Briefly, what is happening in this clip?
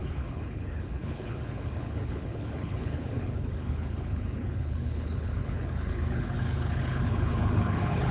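Double-stack intermodal well cars rolling past close by, a steady low rumble of steel wheels on rail.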